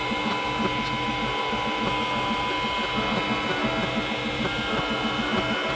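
Elegoo Centauri Carbon 3D printer running, moving its toolhead and bed. There is a steady machine whine with a quick, even pulsing about five times a second.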